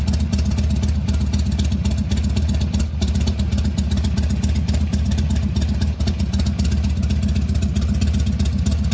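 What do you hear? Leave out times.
Buell XB12S Lightning's 1203 cc air-cooled V-twin being started.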